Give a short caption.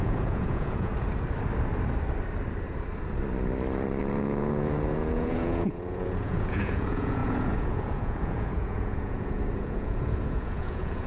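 Cruiser motorcycle engine running at speed under wind rush, as heard from a helmet-mounted camera.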